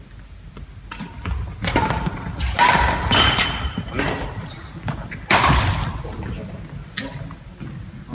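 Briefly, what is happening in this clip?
Badminton rally: rackets striking the shuttlecock, with shoes squeaking and footsteps on the court floor.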